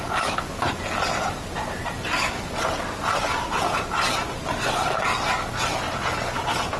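Spoon stirring pasta in a stainless steel saucepan: irregular scraping strokes around the pan, with a few sharp clinks against the side, the clearest about half a second in.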